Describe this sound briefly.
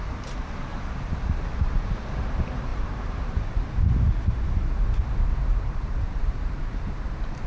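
Wind buffeting the camera microphone in irregular low rumbles over a steady hiss, with a few faint knocks.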